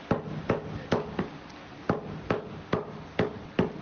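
Heavy meat cleaver chopping beef on a wooden block: about nine sharp, solid chops at a steady pace of roughly two a second.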